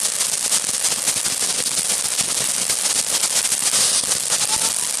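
Ground fountain firework spraying sparks: a steady hiss with dense fine crackling, unbroken throughout.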